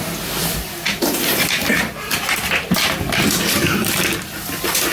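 Small plastic toy doctor-kit pieces being handled, with a quick irregular run of light clicks, taps and scrapes starting about a second in.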